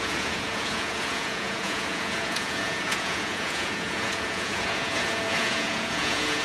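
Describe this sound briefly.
Fully automatic horizontal hydraulic baler running: a steady mechanical noise with a hum from its electric motor and hydraulic pump.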